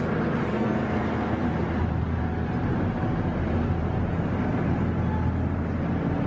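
The ferry's engines running steadily under way with a low hum, mixed with a rush of wind and water, as the boat pulls away from the landing.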